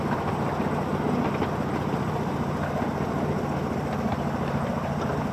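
7¼-inch gauge miniature railway train running along the track: a steady low hum from the locomotive over the rumble of the wheels on the rails.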